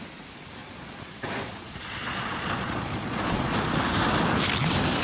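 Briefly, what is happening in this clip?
Black Cat "Airport" novelty ground firework going off: a spark fountain hissing and crackling in several stages with brief pauses.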